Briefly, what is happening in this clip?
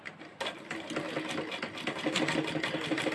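Sewing machine stitching through fabric.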